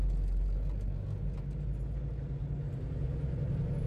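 Semi-truck's diesel engine running while driving, heard from inside the cab: a steady low drone that grows a little louder near the end.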